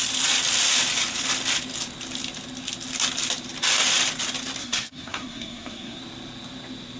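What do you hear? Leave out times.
Bubble wrap and a plastic bag crinkling and rustling in irregular bursts as a camera lens is unwrapped by hand.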